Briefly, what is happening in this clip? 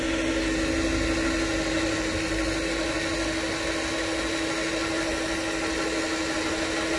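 Electric drill driving a metal hole saw through white plastic, running at one steady speed and pitch.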